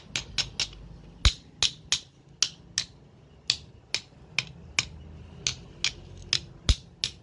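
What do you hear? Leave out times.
Small hammer tapping nails through wooden handle scales onto a knife's tang, struck against an anvil block.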